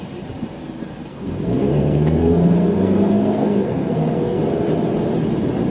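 A car's engine idling quietly, then pulling away from a standstill about one and a half seconds in. It grows clearly louder as the car accelerates, then runs on steadily.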